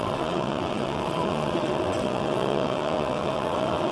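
Glass passenger elevator car travelling down: a steady whir with a thin steady hum-tone running through it, and a faint tick about two seconds in.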